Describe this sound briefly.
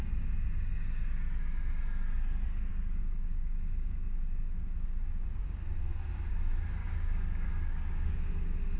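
Steady low rumble of a car's engine and road noise heard inside the cabin while driving.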